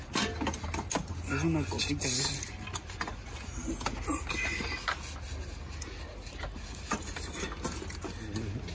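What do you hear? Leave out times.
Several sharp metallic clicks and knocks from tools and parts being handled on top of a car engine.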